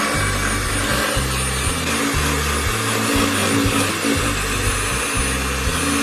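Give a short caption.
Electric hand mixer running steadily, its twin wire beaters whisking raw eggs in a bowl.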